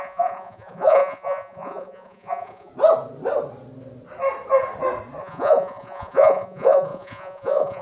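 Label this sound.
dog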